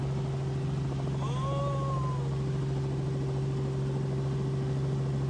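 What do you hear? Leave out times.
Robinson R44 Clipper II helicopter's six-cylinder piston engine and rotor running on the ground, heard from inside the cabin.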